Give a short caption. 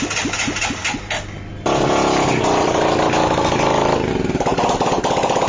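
Bajaj CT's rebuilt single-cylinder four-stroke engine running with its silencer off, in a fast, even train of firing pulses.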